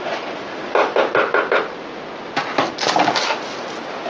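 A cinnamon-sugar-coated cookie tapped against the rim of a bowl to knock off loose sugar. There is a run of about five quick light taps about a second in, then a second, looser cluster of taps about two and a half seconds in.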